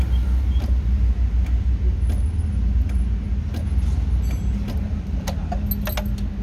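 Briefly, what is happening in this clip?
Small metal parts and tools clinking and clicking, a scattering of sharp metallic knocks over a steady low rumble.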